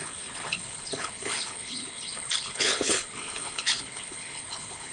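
A man eating rice by hand and chewing: scattered wet mouth smacks and clicks, with a few louder ones about halfway through.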